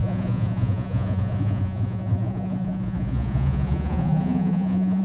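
Large sports-car engine pulling away, a deep steady note that climbs slowly in pitch as it gathers speed. It cuts off suddenly near the end.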